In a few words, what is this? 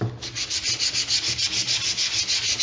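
sandpaper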